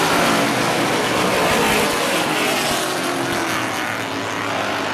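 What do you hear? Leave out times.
Street stock race cars racing in a pack on an oval track, several engines running together as a steady, continuous sound.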